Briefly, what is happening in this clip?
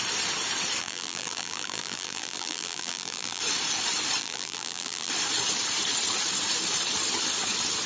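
Steady rush of water gushing from a tube-well's irrigation pipe and splashing into an earthen field channel as the field is flooded.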